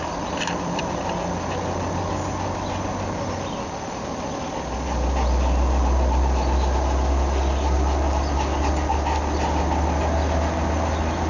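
A St. Bernard puppy panting and moving about, over a steady low rumble that grows louder about four and a half seconds in; a sharp click sounds just under half a second in.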